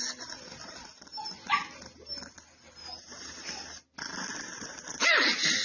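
Long-haired chihuahua growling and giving short yelps at a finger poking its nose, then one loud, high bark about five seconds in.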